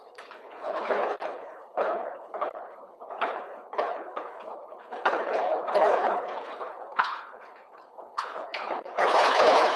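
Irregular knocks, taps and scraping from electrical wires being handled and worked into a metal breaker panel, with a louder rustling scrape near the end.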